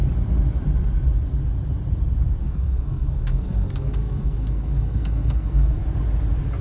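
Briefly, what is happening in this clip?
Low road rumble inside a moving car's cabin, with scattered light clicks and rattles.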